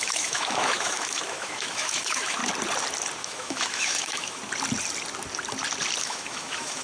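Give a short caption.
Water lapping and slapping against a sea kayak's hull as it is paddled, with irregular small splashes.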